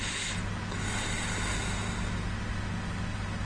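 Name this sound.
room tone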